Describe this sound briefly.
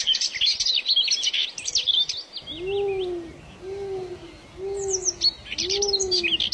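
Songbirds chirping and trilling.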